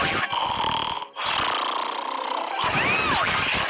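A plastic soda bottle bursting under a car tyre, its fizzy contents spraying out in a loud hiss that breaks off briefly about a second in. Two short rising-then-falling squeals sound over it, near the start and about three seconds in.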